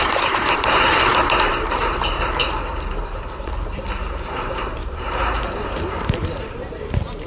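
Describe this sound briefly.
Players' voices and shouts across a sand volleyball court, broken by the sharp slaps of a volleyball being hit.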